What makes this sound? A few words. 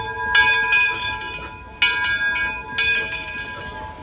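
locomotive bell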